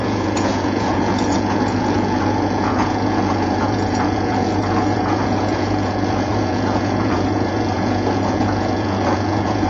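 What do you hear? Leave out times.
Arçelik front-loading washing machine running a wash, its motor humming steadily as the drum turns the wet, soapy load of clothes.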